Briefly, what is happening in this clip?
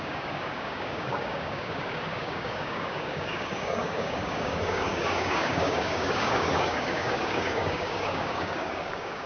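Mountain stream tumbling over rocks in small waterfalls.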